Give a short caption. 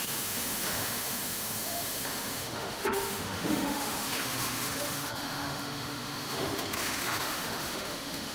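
Injection moulding machine and its unloading robot arm at work.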